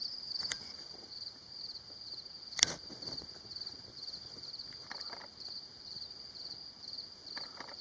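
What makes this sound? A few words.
cricket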